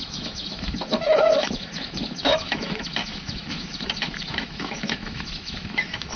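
A loaded metal wheelbarrow rolling over a rough dirt track, rattling and knocking in quick, irregular clicks with footsteps. There is a brief animal call about a second in.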